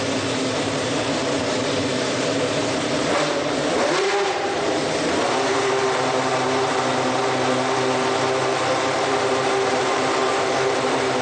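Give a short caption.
Superleague Formula car's V12 racing engine idling cold while warming up, at a raised idle of roughly 1,800 to 2,600 rpm.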